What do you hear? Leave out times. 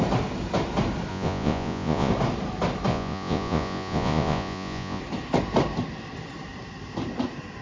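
Odakyu 1000 series electric train pulling away from the platform.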